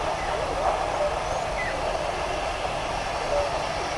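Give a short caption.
Steady rushing of shallow river water as an elephant herd wades across, with a few faint, short bird chirps now and then.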